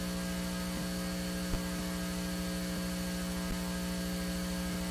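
Steady electrical mains hum on the recording, a constant low drone with a buzz. Near the end a short, louder burst of sound cuts in.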